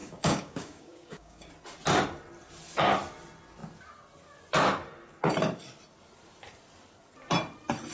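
Meat cleaver chopping a whole chicken into pieces on a wooden chopping board: about eight heavy, unevenly spaced chops with lighter knocks between them.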